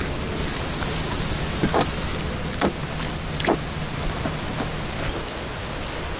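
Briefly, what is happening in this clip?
Hands rubbing and slapping thick wet masala paste onto the skin of a large catfish.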